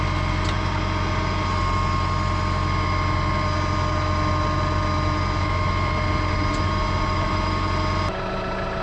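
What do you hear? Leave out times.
Tractor engine idling steadily, heard from the seat.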